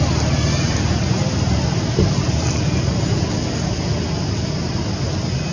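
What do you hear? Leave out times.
Steady outdoor background noise with a low rumble, with no distinct calls or knocks standing out.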